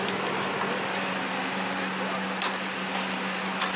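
Street-food charcoal grill ambience: a steady hiss over a constant low hum, with a few sharp clicks, one about two-thirds of the way in and two close together near the end.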